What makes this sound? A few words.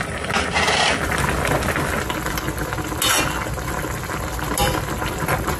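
cooking pot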